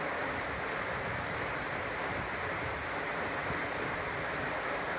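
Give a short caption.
Steady rush of river water spilling over a low stone weir and churning between boulders.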